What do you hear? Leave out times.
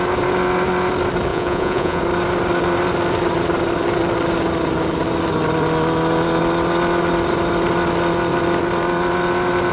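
Yamaha R6 inline-four engine of a micro sprint car heard onboard, running at steady moderate revs.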